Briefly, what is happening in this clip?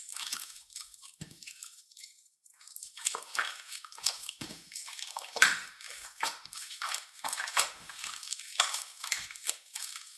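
Clear slime mixed with store-bought slime being squeezed and kneaded by hand, giving irregular wet clicks, squelches and small pops. A few pops stand out louder.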